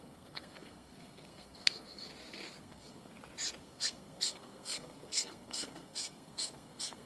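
Eye lens of a reticle eyepiece being screwed by hand onto its threaded barrel over a spring placed inside to take up thread slop. There is a sharp click about one and a half seconds in, then about ten short, quiet, scratchy strokes, a little over two a second, one for each twist of the fingers.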